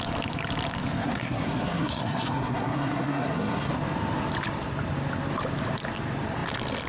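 Water swirling and splashing at the underwater mouth of a blue PVC siphon pipe as it sucks river water in, with hands splashing at the intake. A steady low hum runs underneath.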